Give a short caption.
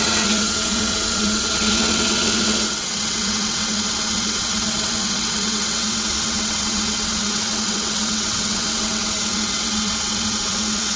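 Belt grinder running steadily while a knife handle is roughed out, a constant motor hum with a high hiss.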